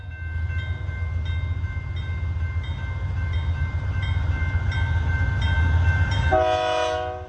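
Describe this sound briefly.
Diesel locomotives of the Arizona Eastern Railway approaching a grade crossing, sounding the horn in the crossing pattern: long, long, short, long, over a steady low engine rumble and the crossing bell dinging.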